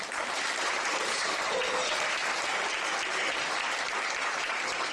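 Audience applauding, dense steady clapping that starts abruptly and holds throughout.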